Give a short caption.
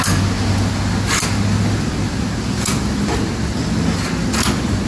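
Rubber outer cover of a two-wire hydraulic hose being scraped and peeled off with an old hacksaw blade, down to the steel wire braid.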